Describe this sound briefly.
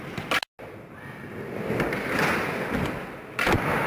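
Skateboard wheels rolling loudly on a smooth indoor floor.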